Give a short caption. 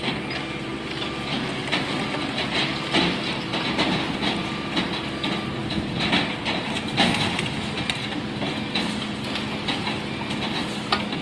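Waste-sorting line machinery running, its inclined slat conveyor carrying mixed household waste: a steady machine hum with irregular clattering and knocks throughout.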